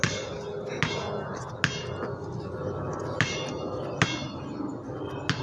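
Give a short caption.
A basketball dribbled on a concrete court, about a dozen bounces at an uneven pace, each a sharp smack with a short ring from the inflated ball, over a steady background hum.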